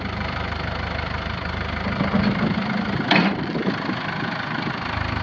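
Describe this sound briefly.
Four-cylinder diesel engine of a 2006 Terex 760B backhoe running steadily.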